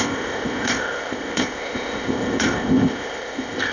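About five faint, sharp clicks, spread irregularly about a second apart, from hands handling a fly-tying vise and tools.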